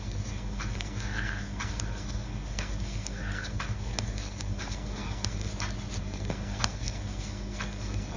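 Knitting needles clicking and tapping softly and irregularly as stitches are worked, over a steady low electrical hum.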